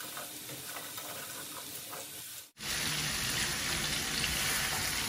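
Curry with lentil fritters sizzling in a stainless steel frying pan as a wooden spatula turns them. The low, even sizzle breaks off for an instant nearly three seconds in and comes back louder.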